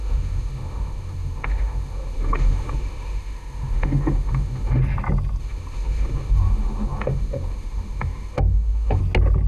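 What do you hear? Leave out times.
Steady low rumble of a small outboard-powered fishing boat at sea.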